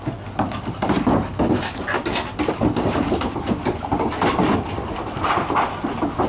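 Dogs moving about on a wooden deck, their claws clicking and tapping on the boards in many quick, irregular taps.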